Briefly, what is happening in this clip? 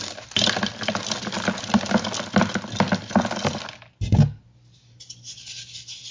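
Blocks of blue-dyed gym chalk being crushed and crumbled by hand.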